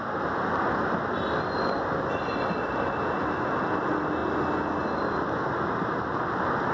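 Loud, steady road traffic noise from a busy main road, with a few faint high tones about one and a half to four and a half seconds in.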